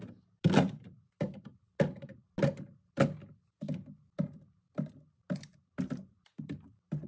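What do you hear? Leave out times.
Drink bottles, juice boxes and cartons being set down one after another on refrigerator shelves.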